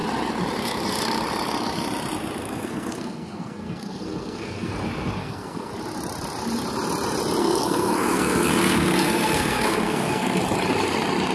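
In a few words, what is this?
go-kart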